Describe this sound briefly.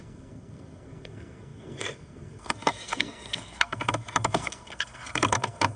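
Hard plastic clicks and scrapes from handling the hazard light switch and its dashboard housing. A few separate clicks come first.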